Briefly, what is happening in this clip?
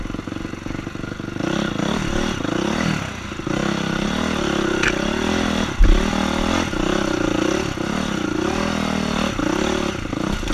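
Honda CRF four-stroke dirt bike engine being ridden hard, its revs rising and falling continually through throttle and gear changes.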